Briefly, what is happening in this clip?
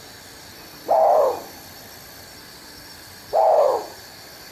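Black bittern calling.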